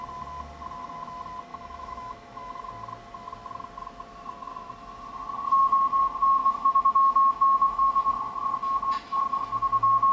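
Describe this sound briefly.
Morse code (CW) signal received on the 40-metre amateur band through an ELAD FDM-S2 software-defined receiver: a high-pitched beep keyed rapidly into dots and dashes over band noise and fainter steady carrier tones.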